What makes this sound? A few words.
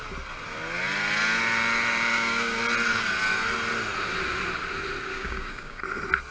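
snowmobile engine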